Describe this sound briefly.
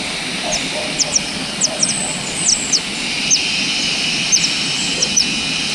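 Large niltava nestlings begging at the nest.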